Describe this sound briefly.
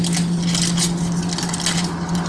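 Aluminum foil crinkling and rustling in irregular bursts as a foil-wrapped chicken mince roll is rolled and pressed by hand, with a steady low hum underneath.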